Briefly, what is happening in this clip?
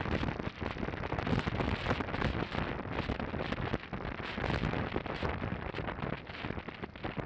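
Wind buffeting the microphone of a camera mounted on a moving motorcycle, a dense crackling rush mixed with the motorcycle's running and road noise.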